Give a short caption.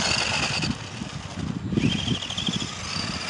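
Kyosho Raider 2WD electric RC buggy driving on asphalt: its electric motor and gears whine, rising and falling again and again with the throttle, over the rough noise of its tyres on the pavement.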